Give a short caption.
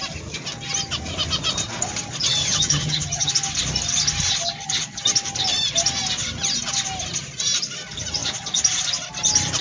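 A flock of zebra finches calling: a continuous run of short, overlapping chirps and calls, with wing flutters as birds fly in and land to feed.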